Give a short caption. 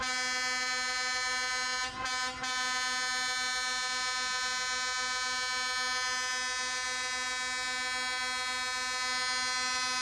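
A loud air horn sounds a run of blasts on one steady pitch, with short breaks between them.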